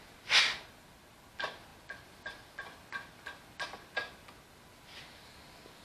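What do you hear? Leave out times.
Metal timing cover being fitted by hand against the front of a tractor engine block: a few sharp clunks.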